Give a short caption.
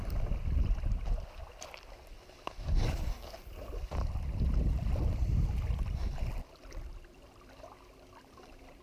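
Wind buffeting the microphone: a loud low rumble in two long stretches.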